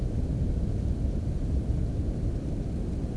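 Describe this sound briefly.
Steady low rumble of background noise, even in loudness, with nothing distinct standing out in it.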